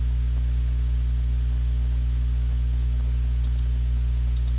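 Two computer mouse clicks about a second apart, near the end, each a quick press-and-release. A steady low hum sits underneath throughout.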